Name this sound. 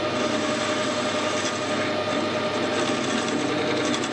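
lathe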